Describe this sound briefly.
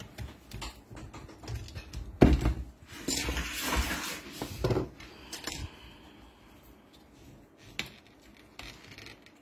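Irregular clicks, knocks and scraping from the plastic housing of a Kyocera TASKalfa copier developer unit being handled and worked on by hand.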